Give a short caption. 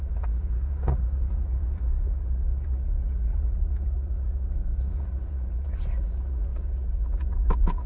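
Car cabin noise while driving.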